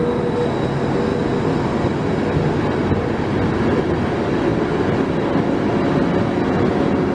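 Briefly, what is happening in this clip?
Frecciabianca passenger train hauled by E.414 electric locomotives moving along a station platform: a steady rumble of wheels on rail.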